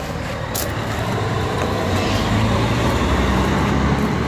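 A motor vehicle engine running, growing louder from about a second in and easing off near the end.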